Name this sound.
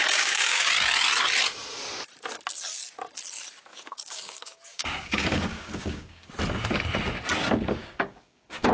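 adhesive gun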